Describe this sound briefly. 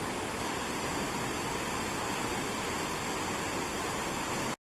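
Steady rush of a large waterfall.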